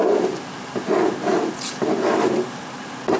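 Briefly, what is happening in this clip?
Felt-tip marker drawing on paper, making short scratchy strokes in irregular bursts.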